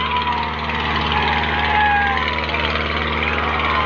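Farmtrac 6055 tractor's diesel engine running steadily under heavy load, hauling two disc harrows in tandem through ploughed soil. Voices and shouts from a crowd ride over the engine.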